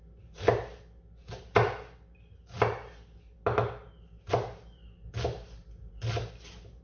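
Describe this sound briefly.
Large kitchen knife chopping an onion on a wooden cutting board.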